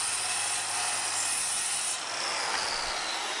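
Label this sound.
circular saw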